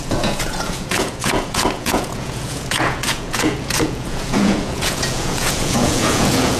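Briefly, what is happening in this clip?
Kitchen knife chopping on a plastic cutting board.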